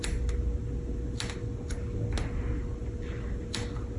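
A fine paintbrush tapping and flicking on paper in short strokes: a handful of faint, sharp clicks at uneven intervals, over a low steady hum.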